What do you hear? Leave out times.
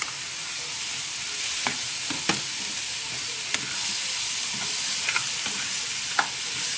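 Light clinks and knocks of a spatula in a small nonstick frying pan.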